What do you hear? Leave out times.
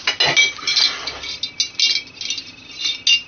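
Small items being handled on a leathercraft workbench.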